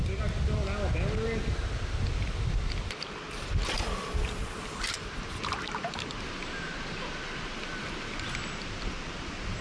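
Spinning reel being cranked to retrieve a lure, with two sharp clicks about a second apart near the middle and a low rumble over the first few seconds.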